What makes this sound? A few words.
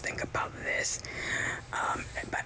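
whispering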